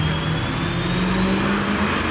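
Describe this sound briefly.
Turbocharged, methanol-burning 380 small-block Chevy V8 with mechanical injection running under load on an engine dyno, revs slowly building. A thin high whine rises steadily in pitch as the revs climb.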